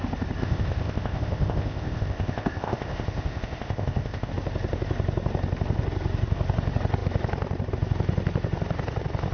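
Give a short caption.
CH-47 Chinook tandem-rotor helicopter coming in and hovering low overhead.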